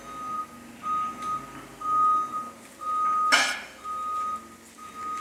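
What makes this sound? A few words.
forklift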